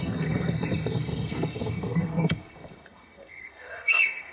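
Steady low rumble of a small boat moving into the shallows, with birds singing faintly. The rumble cuts off with a click about two and a half seconds in, and a short bird call follows near the end.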